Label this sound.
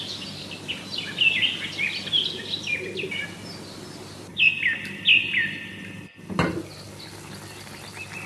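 birds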